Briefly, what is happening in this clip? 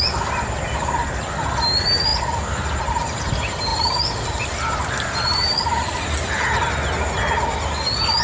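Wild birds calling in forest.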